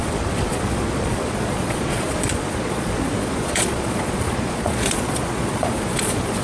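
Eastern Hermann's tortoise biting into leafy greens: about four crisp, snipping bites a second or so apart, starting about two and a half seconds in, over a steady hiss.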